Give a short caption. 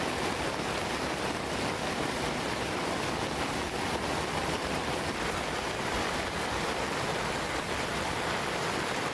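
Heavy rain pouring down, a loud steady hiss that does not let up.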